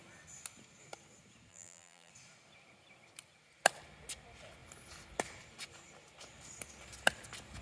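Pickleball paddles striking the ball in a doubles rally: a sharp pop from the serve about four seconds in, the loudest, then further pops about a second or two apart as the ball is returned.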